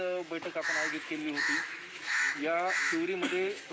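A man speaking steadily, with a crow cawing about four times behind his voice.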